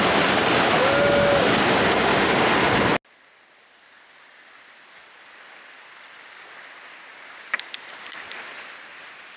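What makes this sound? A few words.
river rapids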